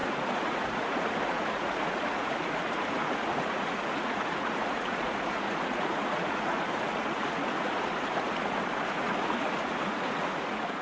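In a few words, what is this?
river rapids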